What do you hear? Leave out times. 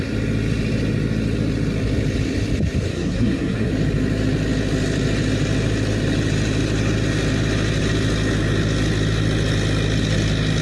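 Tractor diesel engine running steadily as it pulls a rotary hay tedder working through cut grass.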